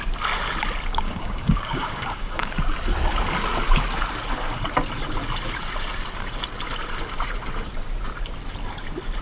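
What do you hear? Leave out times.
Seawater sloshing and gurgling against a boat's stern and a camera held at the waterline.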